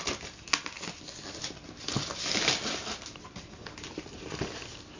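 Clear plastic wrapping being torn and pulled off a cardboard box, crinkling and crackling in irregular sharp snaps, with a denser stretch of rustling about two seconds in.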